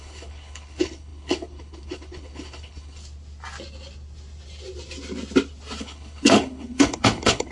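Plastic clicks and knocks from a small electric food chopper's bowl and lid being handled and taken apart, its motor off. There are a few sharp clicks in the first half, then a quick run of louder knocks a little over six seconds in, over a steady low hum.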